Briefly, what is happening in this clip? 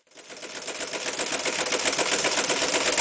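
Vintage electric sewing machine running at a steady speed, its needle stitching fast and evenly through heavy fabric.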